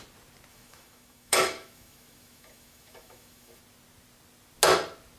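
Two hammer blows on a steel taper pin in the handwheel hub of a Wells Index Model 40 milling machine, about three seconds apart. Each is a sharp metallic strike with a short ring, driving the pin home.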